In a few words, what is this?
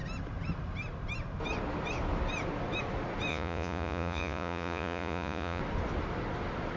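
ship engine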